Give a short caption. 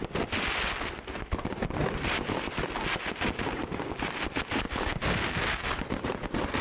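Aerial fireworks display in a dense barrage of rapid shell bursts and crackling.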